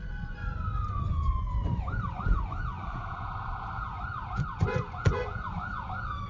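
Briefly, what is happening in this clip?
Several novelty siren horns on rally cars sounding at once, overlapping slow rising-and-falling wails and fast warbling yelps over a low engine rumble.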